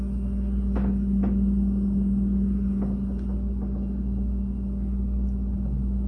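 Steady low electrical-sounding hum with a few faint clicks, like a phone being handled.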